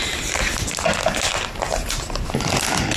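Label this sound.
booster pack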